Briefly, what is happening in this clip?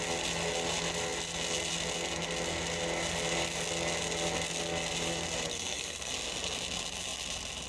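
Flux-core wire-feed welding arc crackling steadily as a continuous bead is run on a steel gusset plate.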